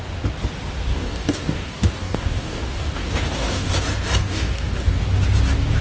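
Handling noises of a foam-board quilt box being lowered onto a beehive and settled into place: clothing rustle and scattered light knocks and scrapes, busiest around the middle, over a low steady rumble.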